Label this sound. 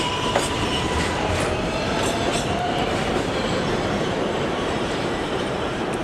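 subway train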